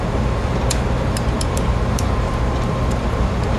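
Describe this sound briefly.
Steady low background hum with a few faint, light clicks of small metal parts being handled: the power-valve gears and control segment being reseated in the cylinder.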